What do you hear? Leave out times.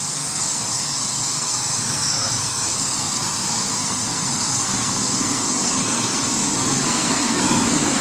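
Steady, high-pitched chorus of insects droning without a break.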